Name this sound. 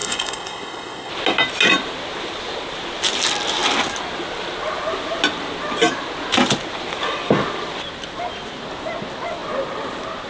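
dish handling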